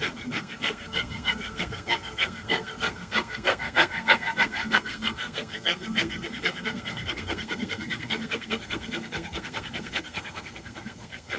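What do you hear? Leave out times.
Breath of Fire.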